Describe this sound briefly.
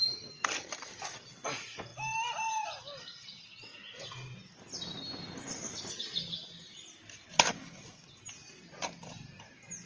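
Birds calling and chirping, many short rising and falling notes, some higher and some lower. Several sharp clicks or knocks cut through.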